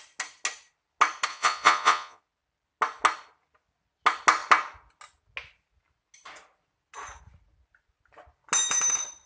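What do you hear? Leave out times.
Hammer blows knocking the loosened upper mounting bolt of a Yamaha Jupiter MX's rear monoshock out through its bracket, metal on metal with a ringing ping, in quick runs of several strikes. A few lighter taps follow.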